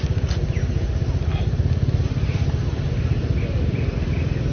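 Steady low rumble with a rapid pulsing texture, and a few faint short high chirps over it.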